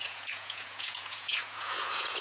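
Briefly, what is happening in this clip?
Close-up eating sounds from a person eating saucy Cajun seafood by hand.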